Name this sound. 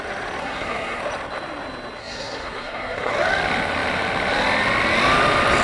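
vehicle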